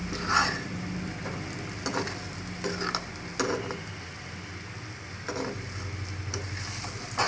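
A spatula scraping and stirring diced yam pieces in a shallow frying pan, over a low sizzle of frying. The strokes come irregularly, with a busier run of scrapes near the end.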